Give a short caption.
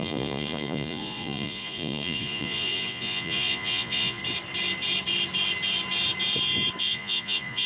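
Car horns honking over and over in a slow-moving motorcade, with wind buffeting the microphone of the moving vehicle in repeated swells.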